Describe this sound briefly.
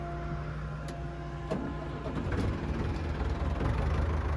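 Diesel engines running. First the low rumble of the Kenworth T800 semi truck heard from inside the cab.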